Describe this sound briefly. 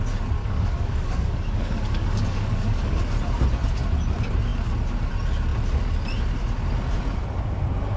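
Off-road jeep running over a rough track, a steady low engine rumble with knocks and rattles from the bumpy ride.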